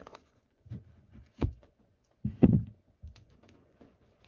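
Tarot cards handled over a cloth-covered table: a short rustle of the deck being shuffled, then a few separate soft thumps and taps as cards and hand come down on the table, the loudest about two and a half seconds in.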